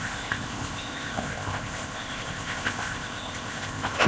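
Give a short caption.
Domestic ducks bathing in a shallow plastic tub of water: faint splashing with occasional soft quacks.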